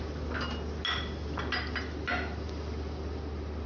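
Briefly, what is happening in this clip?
A spatula knocking against a stainless steel pot while vermicelli are stirred into hot milk: a few light clinks.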